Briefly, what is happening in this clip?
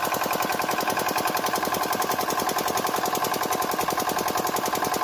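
A 5 hp single-cylinder diesel engine running steadily under load, with a fast, even knocking beat, as it turns a 16-paddle wheel aerator through a gearbox and shaft.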